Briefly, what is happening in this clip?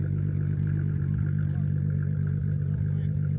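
Car engine heard from a moving car on a winding road, its pitch rising and falling as it speeds up and eases off.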